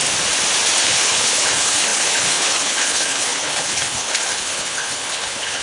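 Steady outdoor background hiss with no train passing, broken by a few faint short ticks.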